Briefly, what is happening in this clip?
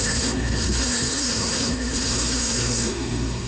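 Bench grinder wire wheel running with a steady motor hum while a brake caliper piston is pressed against it in four short passes, the wires scrubbing corrosion and pitting off the metal.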